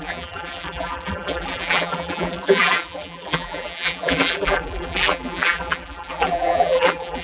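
A string of irregular sharp knocks or taps, with chickens clucking.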